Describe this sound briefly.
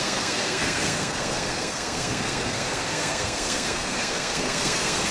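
Steady, loud rushing of a flooded whitewater river churning around a kayak.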